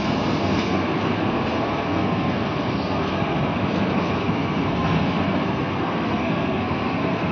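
Steady, even rushing noise with a few faint ticks and no speech.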